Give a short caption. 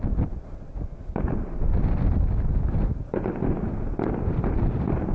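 Aerial fireworks display: a dense, continuous run of shell bursts and crackling.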